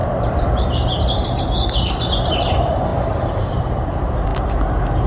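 A small bird gives a short, rapid phrase of high chirps starting about a second in and lasting about two seconds, over a steady low background hum.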